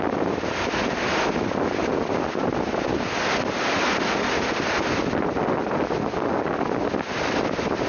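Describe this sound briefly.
Surf washing up onto a sand beach, a steady rushing with wind noise on the microphone.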